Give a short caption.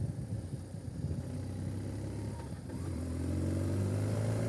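Vehicle driving: engine and road noise as an uneven low rumble.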